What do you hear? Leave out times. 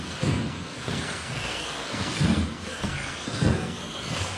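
Several 1/10-scale 2WD electric off-road RC buggies racing: their motors whine, rising and falling in pitch as they accelerate and slow.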